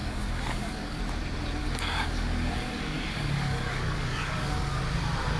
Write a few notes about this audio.
In the square, in front of the temple, Hot weather, Traffic Sound, Birdsong sound, Small village